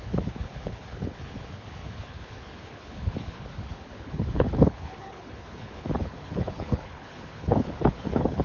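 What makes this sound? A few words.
wind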